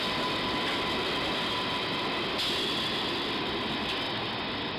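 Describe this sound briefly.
London Underground Metropolitan line A Stock train running into the platform: a loud rumble and rub of steel wheels on the rails.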